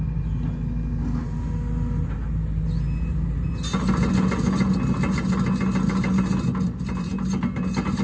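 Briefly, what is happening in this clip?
Link-Belt 250 X4 excavator's diesel engine running steadily while the machine travels on its steel tracks.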